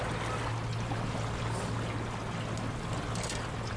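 Water splashing and lapping against the hull of a small aluminium electric boat under way, over a steady low hum.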